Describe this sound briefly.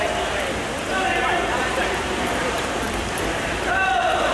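Spectators shouting drawn-out calls of encouragement over a steady wash of crowd noise in an echoing indoor pool hall during a swimming race.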